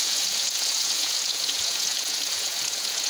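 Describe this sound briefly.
Marinated fish pieces deep-frying in hot oil just after being put in, a steady vigorous sizzle with fine crackling that eases slowly.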